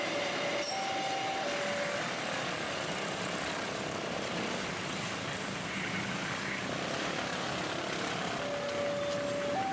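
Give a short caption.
Long freight train of fuel tank wagons rolling past behind a diesel locomotive, a steady rumble and rattle of wheels on rail.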